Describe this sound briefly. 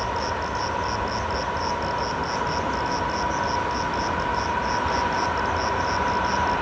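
MÁV class 460 (V46 'Szöcske') electric shunting locomotive creeping closer with its coaches: a steady electric hum with a faint whine, slowly growing louder as it approaches.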